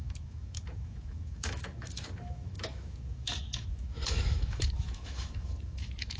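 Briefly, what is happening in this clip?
Irregular clicks and snips of a hand wire stripper working insulated wire, mixed with short rustles and plastic clicks as wires and a plastic circuit breaker are handled.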